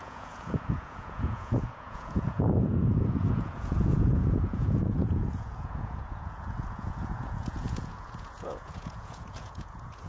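Handling noise from a handheld camera being carried around on grass: a few knocks and footfalls, then a few seconds of low rumbling on the microphone, over a steady outdoor hiss.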